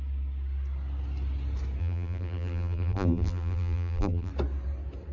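A small car's door being handled: two sharp clunks about a second apart, then a lighter click, over a steady low rumble.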